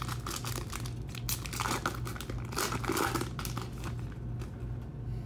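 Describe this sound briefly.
Foil trading-card pack wrapper torn open by hand and crinkled: a run of crackles.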